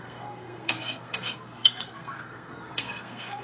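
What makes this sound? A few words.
utensil on bowl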